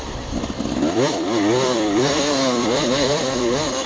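Dirt bike engine under way, its pitch rising and falling again and again as the throttle is worked, climbing steeply about a second in.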